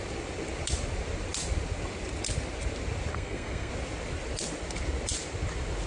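Five short, sharp clicks or snips at uneven intervals, over a faint low rumble.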